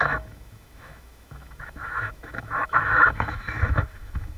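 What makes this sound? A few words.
water splashing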